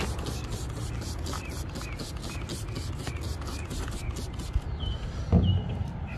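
Wiping a car's side window: a rapid, uneven run of short rubbing strokes on the glass, with a couple of louder strokes near the end.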